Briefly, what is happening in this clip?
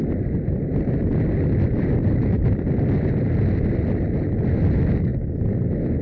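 Heavy wind buffeting on a helmet camera's microphone as a horse gallops cross-country, with the beat of its hooves on turf underneath.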